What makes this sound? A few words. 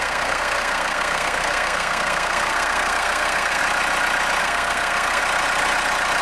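diesel engine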